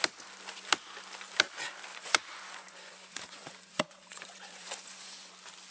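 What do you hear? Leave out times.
An axe chopping into a fallen log.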